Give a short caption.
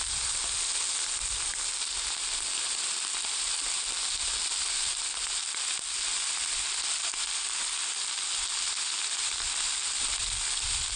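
Pieces of horumon (offal) sizzling steadily in a hot frying pan, with many small crackling pops from the fat.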